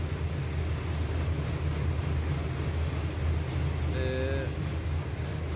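Steady machinery din of a power-loom weaving shed, other looms running with a constant low rumble and clatter.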